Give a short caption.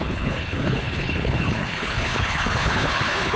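Outdoor ambient noise.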